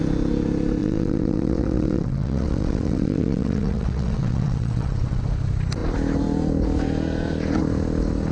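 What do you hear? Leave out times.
150cc pit bike engine being ridden hard, heard from on the bike. It rises in pitch through each gear and drops at every shift, several times over.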